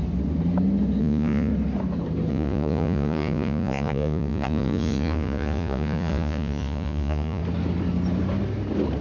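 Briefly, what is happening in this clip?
Jeep engine revving up and falling back again and again under load while rock crawling up steep ledges.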